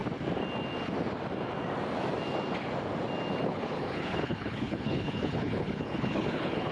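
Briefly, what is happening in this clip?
Boeing 737-800's CFM56 jet engines running steadily as the airliner rolls along the runway after landing.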